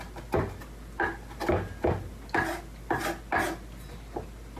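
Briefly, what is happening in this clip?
Chef's knife chopping fennel fronds on a wooden cutting board.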